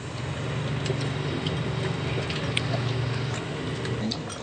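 Chopsticks stirring thick fish porridge in a metal pot, with faint scattered clicks and wet squelches. A low steady hum runs underneath and stops about three and a half seconds in.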